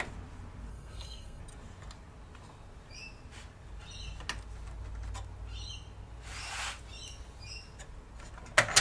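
Sharp clicks and a brief rustle from a hand handling cables and a fan inside an open PC case, with the two loudest clicks near the end, over a low steady hum. Short high chirps repeat every second or two in the background.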